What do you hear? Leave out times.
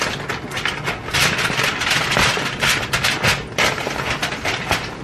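Aluminium foil crinkling as hands press and crimp it down over a baking pan, a dense run of irregular sharp crackles.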